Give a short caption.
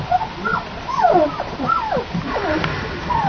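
A litter of 25-day-old flat-coated retriever puppies whimpering and squeaking.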